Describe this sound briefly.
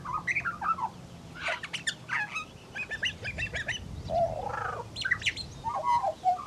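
Female Western Australian Magpie (Gymnorhina tibicen dorsalis) singing a long, fast run of short warbling, chattering notes mixed with mimicked calls of other birds.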